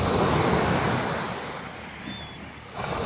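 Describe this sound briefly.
Black Sea waves.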